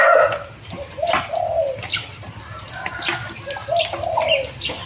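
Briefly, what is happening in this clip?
Chickens clucking on and off.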